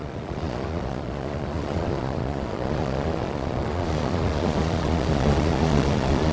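Wind buffeting a phone microphone outdoors: a rushing, fluttering rumble that grows steadily louder.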